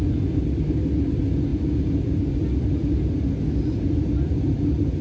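Airbus A320-200 cabin noise in flight at altitude: a steady, low rumble of engine and airflow noise heard from a window seat.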